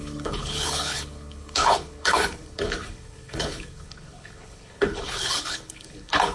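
A utensil scraping against the bottom of a cooking pot in a series of separate strokes as a thick beef caldereta is stirred. A steady low hum runs underneath.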